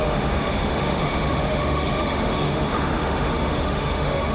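Steady machinery din of a large workshop hall: a low hum under a constant rushing noise, with faint steady whining tones above it.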